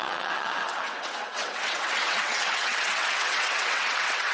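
Audience applauding, starting at once and holding steady throughout.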